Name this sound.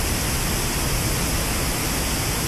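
pink noise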